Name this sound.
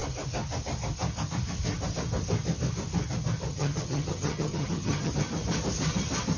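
train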